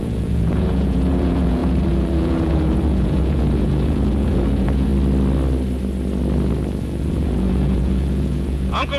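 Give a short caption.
Several propeller-driven biplanes droning in formation flight, their engine pitch slowly rising and falling as the planes pass.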